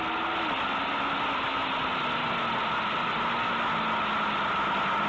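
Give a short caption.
Motorcycle engine under way, heard over loud, steady wind rush on the onboard microphone.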